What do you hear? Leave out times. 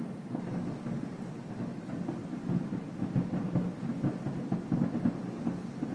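Distant aerial fireworks shells bursting in rapid succession, their booms running together into a continuous low rumble.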